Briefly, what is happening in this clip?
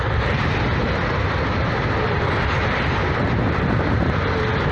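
Talgo 350 (Renfe AVE) high-speed train passing at speed.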